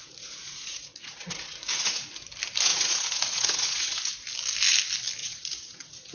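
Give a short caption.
Fabric rustling and crinkling as a sewn dress is handled and spread out flat.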